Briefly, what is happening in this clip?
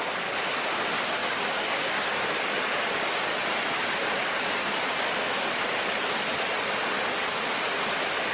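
Steady rushing, splashing water in a tank crowded with live eels, the water foamy with bubbles.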